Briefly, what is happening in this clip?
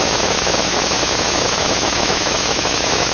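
Steady, even hiss, brightest in the highest pitches.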